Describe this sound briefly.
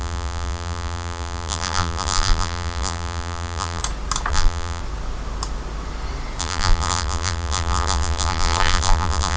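Computer keyboard keys pressed in small, irregular clusters of sharp clicks, over a faint steady low hum.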